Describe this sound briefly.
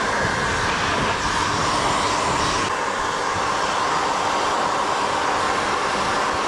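Electric hot-air blower running steadily, blowing hot air to warm vinyl graphics for smoothing down. Its rushing tone shifts a few times.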